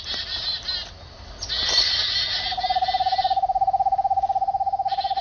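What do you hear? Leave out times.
Birdsong.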